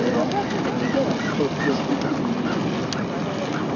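Geyser vent steadily hissing and splashing as it jets steam and boiling water, a continuous rushing noise, with people's voices chattering over it.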